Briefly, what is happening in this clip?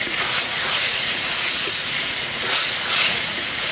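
Thick taro-greens mash sizzling in a hot metal wok while a wooden spatula stirs it, the hiss swelling with each push of the spatula.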